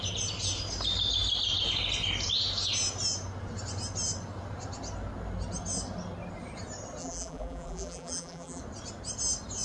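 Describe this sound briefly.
Outdoor ambience of birds calling.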